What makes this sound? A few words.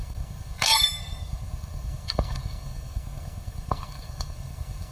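gunshot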